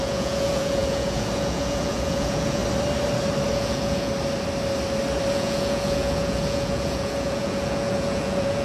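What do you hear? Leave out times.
Jet airliner engines running at taxi idle: a steady rushing noise with a constant whine held on one pitch.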